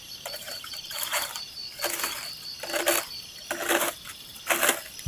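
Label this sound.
rustling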